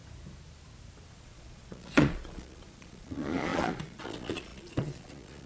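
Paper being scored with a stylus: a sharp knock about one and a half seconds in, then a second or so of rubbing and scraping, and a smaller knock near the end.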